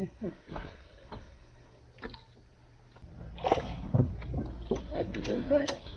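Indistinct, unworded voices in a boat, with a few sharp knocks. A steady low hum runs through the middle stretch.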